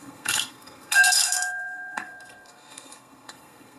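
Hard parts clinking as a lamp is handled: a light tap, then a sharp clink whose ringing tone dies away over about a second and a half.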